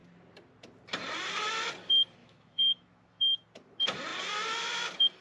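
Starter motor cranking the long-dormant Nissan 720 pickup's Z24 four-cylinder engine in two short bursts of about a second each, spinning up and cutting off without the engine catching. A dash warning chime beeps steadily about every half second, which is taken for the seatbelt warning.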